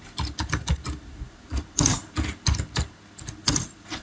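Typing on a computer keyboard: an irregular run of quiet key clicks, several a second, with short pauses between bursts.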